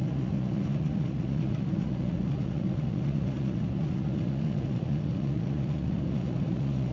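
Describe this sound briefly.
Steady low cabin rumble of a Boeing 747-8 climbing after takeoff, the sound of its four engines and the airflow heard from inside the passenger cabin.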